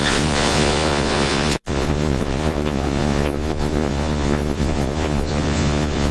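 Strong wind buffeting a phone microphone on a moving boat, over the rush of water and a low steady drone. The sound cuts out completely for an instant about two seconds in.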